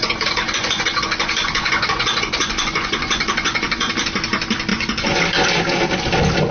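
Eggs and water being beaten in a measuring cup: a fast, steady clatter of a utensil against the cup, many strokes a second, stopping about four and a half seconds in.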